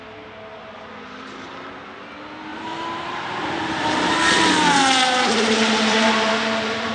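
Ferrari F1-75 Formula 1 car's 1.6-litre turbocharged V6 accelerating toward and past, its note climbing in pitch and growing louder, then dropping sharply in pitch as it passes about five and a half seconds in. A steady hum runs underneath.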